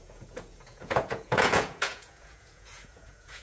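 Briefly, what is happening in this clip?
Hand tools and motorbike parts being worked during disassembly.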